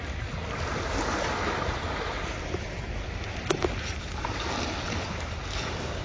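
Surf washing on a beach, with wind on the microphone. Two small clicks close together a little under three and a half seconds in.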